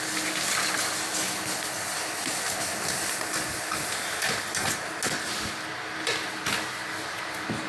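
Baby sulcata tortoise biting and crunching dry pellets: irregular sharp crunches and clicks, the loudest about five seconds in, over a steady faint hiss.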